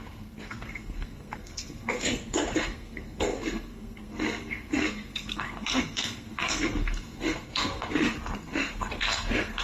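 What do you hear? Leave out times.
Close-up chewing of crunchy French Toast Crunch cereal in milk: irregular crunches and mouth sounds, with now and then a spoon knocking in the glass bowl.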